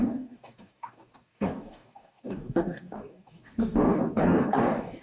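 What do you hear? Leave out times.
A run of about five dull thumps and knocks, each dying away quickly, with muffled talk among them.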